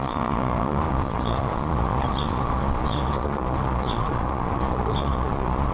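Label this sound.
ambient outdoors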